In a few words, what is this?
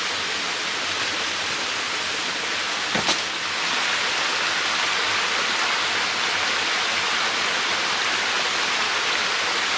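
waterfall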